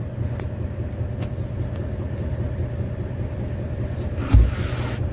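Steady low hum of the Chevrolet Silverado 2500's 6.6-litre Duramax turbo-diesel idling, heard inside the cab, with a couple of light clicks near the start and one sharp thump about four and a half seconds in.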